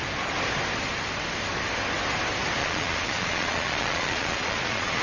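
Steady rain falling on the water and vegetation, an even hiss with no breaks.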